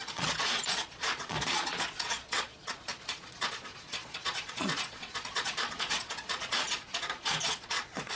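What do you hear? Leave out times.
Deer tibia bone rubbed hard back and forth along a rattan bow stave, burnishing it to crush and smooth the fibres.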